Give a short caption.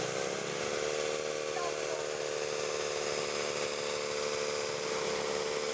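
Winch on a stuck off-road 4x4 pulling under load.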